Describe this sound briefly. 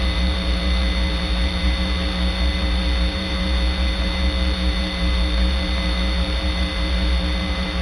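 Steady electrical hum from the chamber's sound system, several fixed tones held unchanging with a faint hiss underneath.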